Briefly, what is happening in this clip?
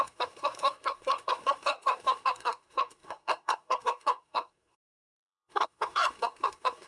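Domestic hens clucking.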